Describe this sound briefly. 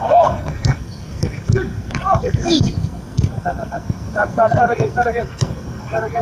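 A football being kicked and caught over and over in goalkeeper drills: many sharp thuds at irregular intervals.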